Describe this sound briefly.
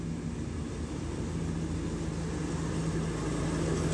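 Alsthom diesel-electric locomotive 4214 hauling an express train into the station and slowing to stop, its engine hum steady and growing gradually louder.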